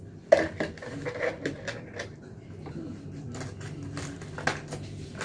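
Plastic snack bag crinkling and small hard biscuits clicking as they are picked out by hand, with a sharp clink about half a second in, over a low steady hum.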